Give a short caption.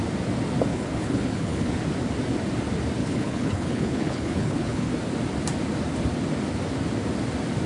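Steady low rush of a shallow stream running over rocks.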